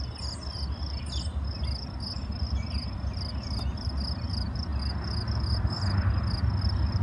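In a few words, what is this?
cricket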